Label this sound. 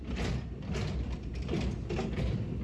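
steam locomotive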